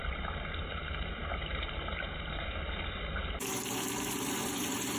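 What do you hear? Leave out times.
Pork and tomatoes frying in a stainless steel pan as sliced potatoes are tipped in and stirred with a wooden spoon: steady sizzling with occasional light knocks and scrapes of the spoon.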